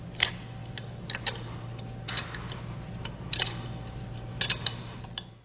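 Scattered light metallic clicks of a socket ratchet loosening the 7/16" bolts that hold a grinder pump's suction housing, over a low steady hum. The sound cuts out abruptly near the end.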